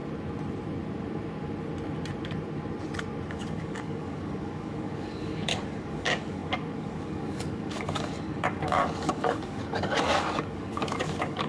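Handling noise: a few sharp clicks and taps from metal pen parts, then paper rustling near the end as a small printed card is handled, over a steady background hiss.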